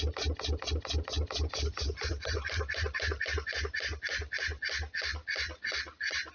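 Homemade wood-fired Stirling engine coasting down after being stopped: its rhythmic beat slows steadily from about six beats a second to about three.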